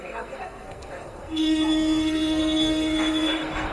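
Sports-hall scoreboard buzzer sounding one steady, buzzy tone of about two seconds, starting about one and a half seconds in, as the team-timeout clock nears ten seconds to go.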